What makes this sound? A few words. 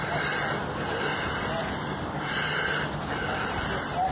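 footsteps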